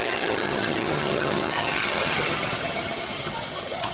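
Street ambience with people talking indistinctly and a motor scooter going past near the start.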